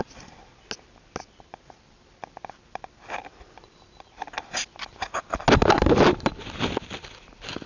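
Close handling noise: scattered sharp clicks and knocks, then a loud rustling scrape about five and a half seconds in that lasts under a second.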